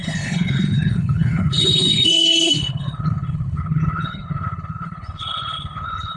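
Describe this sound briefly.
Vehicle engine running steadily while moving through street traffic, with horns honking.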